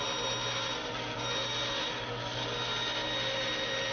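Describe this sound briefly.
Benchtop band saw running steadily, its blade cutting through a wooden board that is pushed through by hand.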